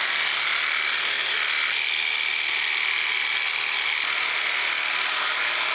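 Theragun percussive massage gun running against the thigh: a pretty loud, steady electric-drill-like buzz with a high whine over it, starting abruptly.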